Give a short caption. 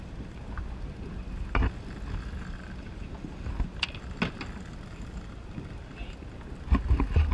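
Water and wind noise around an inflatable boat.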